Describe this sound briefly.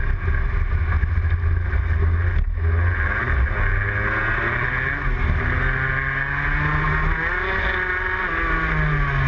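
Rotax 125 Max single-cylinder two-stroke kart engine at racing pace, revving up on the straights and dropping in pitch into the corners, over and over.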